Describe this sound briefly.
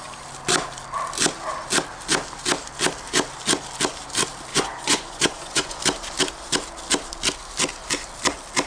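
Large kitchen knife chopping fresh herbs on a wooden cutting board.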